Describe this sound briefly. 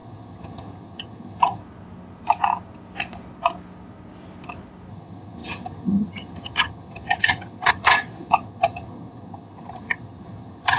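Computer mouse and keyboard clicking irregularly, single clicks and quick clusters, over a faint steady hum.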